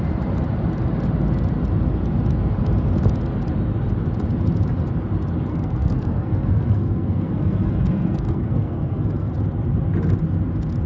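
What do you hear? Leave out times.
A city bus under way, heard from aboard: steady engine and road rumble, with the engine note rising and falling a little as the bus changes speed, and light scattered rattles.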